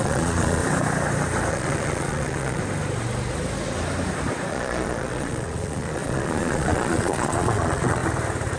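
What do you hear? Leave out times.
Murray Hard Drive 200cc off-road buggy engine running under way during a quick blast, its pitch and loudness rising and falling with the throttle.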